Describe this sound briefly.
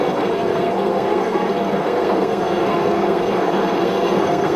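Air Corps helicopter hovering low overhead while its winch lowers a rescuer: a loud, steady turbine-and-rotor drone.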